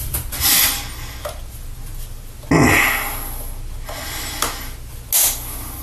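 Hands handling a trimmer blade and its box: a short rustle near the start, a dull knock about three seconds in, a small click, then a sharp, louder click about five and a half seconds in.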